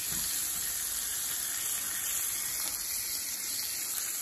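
Pompano fillet frying skin side down in hot butter in a pan: a steady sizzle.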